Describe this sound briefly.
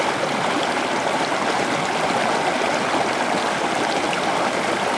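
Shallow, rocky river flowing and splashing over stones: a steady, even rush of water with no breaks.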